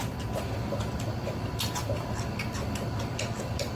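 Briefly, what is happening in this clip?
Close-miked chewing of a jalapeño pepper.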